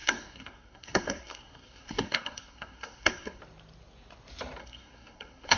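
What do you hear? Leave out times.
Eating a green lettuce salad with a fork, close to the microphone.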